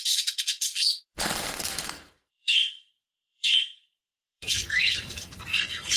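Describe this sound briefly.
Small parrots chirping and squawking in many quick, overlapping high calls.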